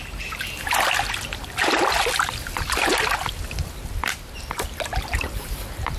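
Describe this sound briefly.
Shallow muddy pond water sloshing and splashing irregularly as people wade chest-deep and feel through it by hand for clams.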